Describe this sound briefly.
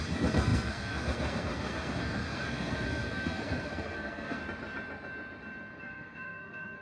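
Freight train of covered hopper cars rolling past, its wheels clattering on the rails.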